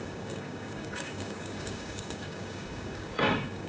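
A spatula pressing soaked toast crumbs in a glass bowl, with a few faint clicks, then one sharp clink on the glass bowl about three and a half seconds in that rings briefly.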